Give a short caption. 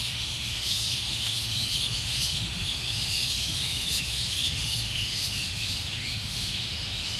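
A large flock of birds chirping and calling all at once: a dense, continuous chatter of many overlapping voices, with a low rumble underneath.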